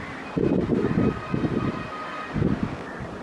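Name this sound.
train horn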